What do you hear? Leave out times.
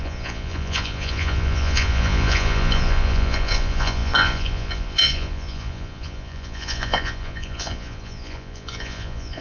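Fork and spoon scraping and clicking against a plate, with scattered sharper clinks and close chewing between them.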